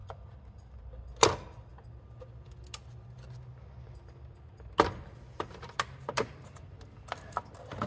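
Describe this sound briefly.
Scattered sharp clicks and knocks of hands and tools working loose coolant hoses and plastic fittings around a car's coolant reservoir in the engine bay.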